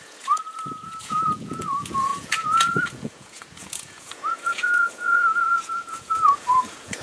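A person whistling a slow tune in long held notes, in two phrases of a couple of seconds each with a pause between. Scattered clicks and scuffs of boots and trekking poles on rocky ground.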